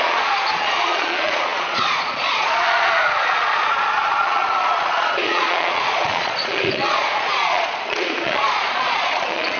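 Basketball game on a hardwood gym floor: the ball bouncing in scattered knocks, with short squeaks from the players' sneakers over steady crowd chatter and shouting in the hall.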